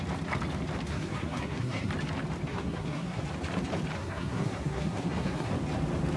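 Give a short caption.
McCloskey J40 jaw crusher running under load, its engine giving a steady drone with a held tone, while broken concrete and rock rubble clatters through the machine and onto its conveyors.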